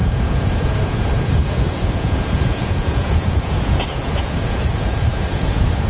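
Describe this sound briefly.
Wind buffeting the microphone with a steady low rumble, over the wash of the open sea.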